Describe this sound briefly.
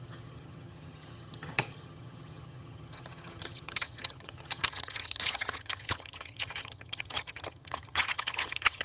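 Foil wrapper of a trading-card booster pack being torn open and crinkled by hand.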